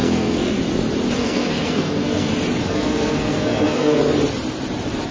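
Street traffic: a steady hum of motorbikes and cars passing on a city road, dropping a little in level about four and a half seconds in.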